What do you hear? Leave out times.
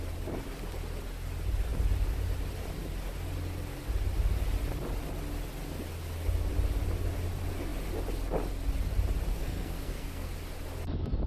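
Storm wind buffeting a phone's microphone over the rush of heavy seas and spray along a cruise ship's side. It is a loud, steady rush with a deep, uneven rumble underneath.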